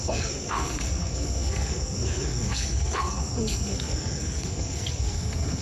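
Steady high-pitched drone of a tropical insect chorus, with a few short sharp calls or clicks about half a second, one second and two and a half seconds in.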